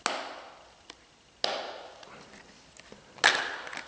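Plastic clips of a Doogee DG700 smartphone's back cover snapping loose as the cover is pried off by hand: three sharp cracks about a second and a half apart, each fading quickly.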